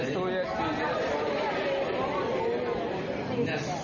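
Speech only: a man talking steadily into a handheld microphone.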